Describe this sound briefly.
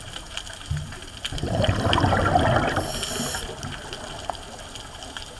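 Scuba diver breathing through a regulator underwater.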